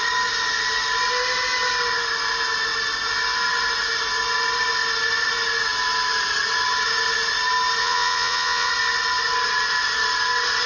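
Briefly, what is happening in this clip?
Eachine Turbine QX70 micro FPV quadcopter in flight: a steady high-pitched whine from its small brushed motors and propellers, the pitch wavering slightly up and down as the throttle changes.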